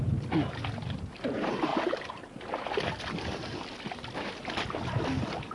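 People crawling and wading through a pit of muddy sewage water, with irregular splashing and sloshing.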